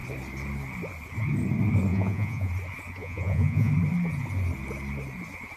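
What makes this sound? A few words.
ambience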